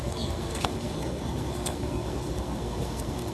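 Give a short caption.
Outdoor grassland ambience.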